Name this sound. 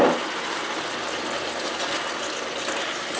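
wok stir-fry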